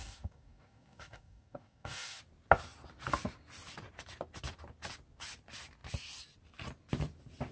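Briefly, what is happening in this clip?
A sheet of paper being handled and folded on a tabletop.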